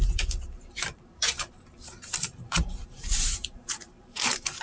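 Trading cards and plastic penny sleeves and top loaders being handled on a table: scattered light clicks and short plastic rustles, with a soft thump at the start and another near the middle.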